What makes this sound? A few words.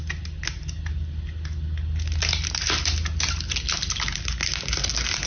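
plastic wrap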